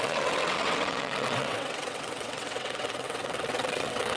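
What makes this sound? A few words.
tractor engine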